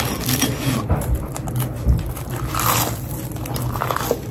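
Someone biting into and chewing a freshly made grilled cheese sandwich: quiet, scattered crunches of the toasted bread.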